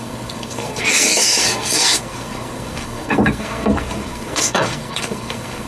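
Close-up eating sounds: a hissy mouthful of scorched rice and chicken feet taken about a second in, then chewing with a few light clicks.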